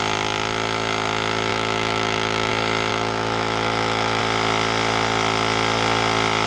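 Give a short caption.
Predator 212 single-cylinder engine of a Coleman CT100U mini bike held at steady high revs during a burnout, the rear tire spinning on concrete.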